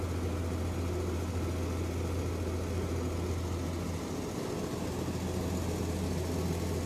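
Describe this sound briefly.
Lorry-mounted mobile grain mill running as it bruises (rolls) barley.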